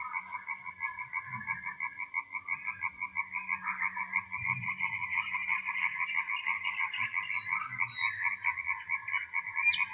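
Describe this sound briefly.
A dense chorus of many frogs calling at once, a continuous fast-pulsing croaking din in two overlapping pitches.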